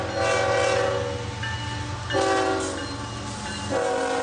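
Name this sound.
train horn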